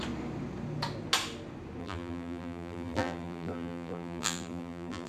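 Sharp metallic clicks and clacks from the bolt action of a Marushin 6mm Kar98K shell-ejecting airsoft rifle being handled. There are about eight irregular clicks, the loudest about one and a half seconds in, and a quick cluster of three near the end.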